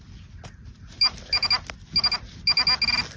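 Handheld metal-detecting pinpointer beeping rapidly in short bursts of one steady high tone from about a second in, signalling a metal target close to its tip as it is probed around the hole.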